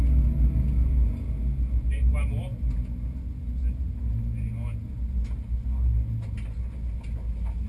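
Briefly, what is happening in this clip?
Low, steady engine rumble inside a stationary Porsche GT3 Cup race car's roll-caged cabin, with muffled voices.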